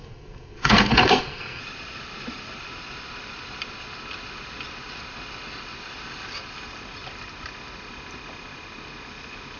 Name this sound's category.
Sound effects > Objects / House appliances